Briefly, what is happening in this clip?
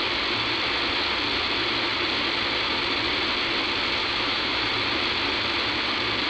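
Steady, unchanging hiss and hum of line noise on a telephone conference-call recording, with nothing else heard. It is the sign of a fault in the recording's sound quality, whose cause the uploader does not know.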